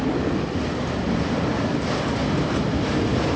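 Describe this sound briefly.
Autorack freight cars rolling past with a steady rumble and clatter of steel wheels on the rails.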